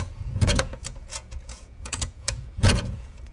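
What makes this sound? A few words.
paper cutter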